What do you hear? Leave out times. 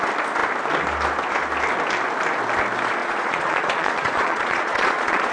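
Audience applauding steadily and without a break: sustained clapping at the close of a speech.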